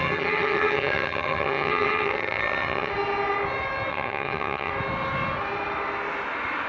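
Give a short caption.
German two-tone emergency siren (Martinshorn) alternating between two pitches.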